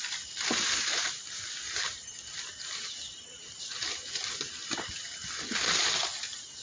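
A bull Sumatran elephant tearing up grass and undergrowth with its trunk as it feeds: soft rustling and crackling of plants, with a louder crackle about five and a half seconds in and again near the end.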